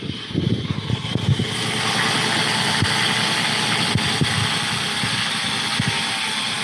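Sawmill band saw blade cutting into a big log: after a couple of seconds of scattered knocks, a steady rushing hiss of the blade in the wood sets in and holds, with a few sharp knocks along the way.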